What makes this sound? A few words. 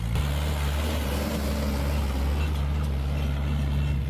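tractor engine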